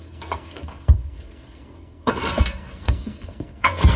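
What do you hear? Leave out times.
Irregular metal clinks and clanks of hand tools and the manual transmission casing being handled while the gearbox is fitted to the engine.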